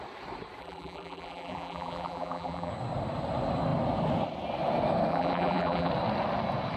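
VDL Citea battery-electric city bus driving past on brick paving: a rolling tyre noise that swells as it comes close, loudest a little past halfway, then eases as it moves away, with a faint high whine in the later part.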